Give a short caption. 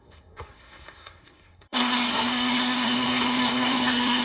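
A few light knocks.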